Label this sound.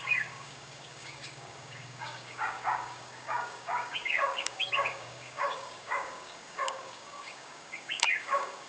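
animal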